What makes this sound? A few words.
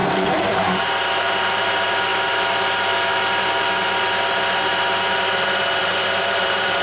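lathe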